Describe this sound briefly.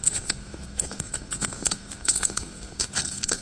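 Close-miked metal pick scraping and picking packed dirt and lint out of a phone's grille openings: a rapid, irregular run of sharp scratchy clicks and scrapes.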